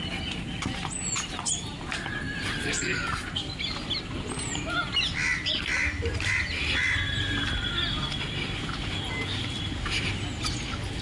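Outdoor birds chirping and calling in short, scattered notes, with a few sharp clicks.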